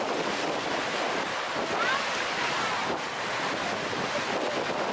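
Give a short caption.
Steady wind buffeting the microphone over the rushing wash of choppy sea water around a moving boat.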